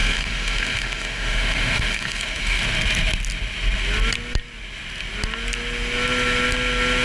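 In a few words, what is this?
snowmobile engine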